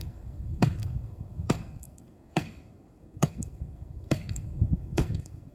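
A long tool striking down into a burning LiPo battery pack on brick paving, eight sharp blows evenly spaced a little under a second apart.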